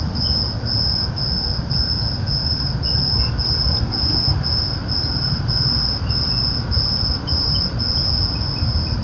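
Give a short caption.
Crickets chirping in a steady, evenly pulsing high trill.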